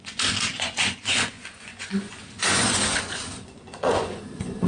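A matchbox being handled with a few small clicks and scrapes, then a match struck about two and a half seconds in, flaring with a short hiss that fades. A second short scrape or burst about four seconds in as the flame is brought to the portable LPG stove's burner to light it.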